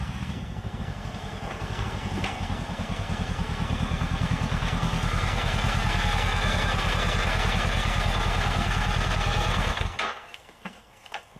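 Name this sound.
motorcycle engine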